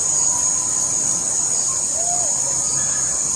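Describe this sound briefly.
Steady, high-pitched chorus of insects at dusk.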